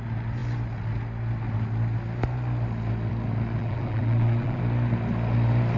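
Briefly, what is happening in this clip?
EGO SNT2100 battery-powered snow blower running at full throttle with a steady electric hum, growing louder as it comes closer while throwing snow.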